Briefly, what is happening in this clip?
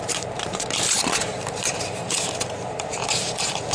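Origami paper crinkling and rustling under the fingers as it is folded, pinched and slid into place, with many irregular small crackles.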